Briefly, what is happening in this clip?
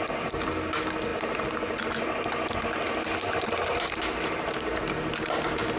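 Dual-shaft shredder running: a steady motor hum with dense, irregular clicking and clattering from its turning steel cutters.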